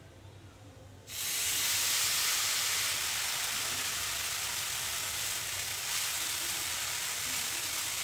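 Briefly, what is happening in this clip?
Liquid orange zarda food colouring hitting lachcha semai vermicelli in a hot pan and sizzling.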